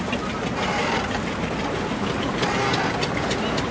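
Busy harbour ambience: a boat engine running under a steady din, with many sharp clicks and clatters throughout.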